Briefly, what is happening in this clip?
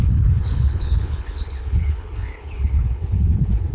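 Small birds chirping and calling, in short high chirps scattered through.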